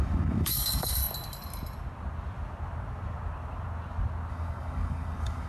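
A thrown disc strikes the chains of a metal disc golf basket about half a second in, setting off a bright jangling ring that fades over about a second. Wind rumbles on the microphone throughout.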